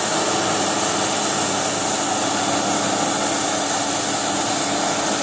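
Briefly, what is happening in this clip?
Claas Lexion combine harvester running steadily under load while harvesting and unloading grain through its auger, with the tractor pulling the grain trailer running alongside. A continuous loud drone.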